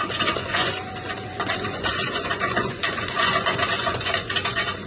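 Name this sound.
ice dispenser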